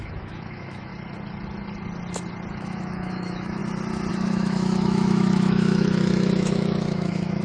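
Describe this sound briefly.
An engine passing by.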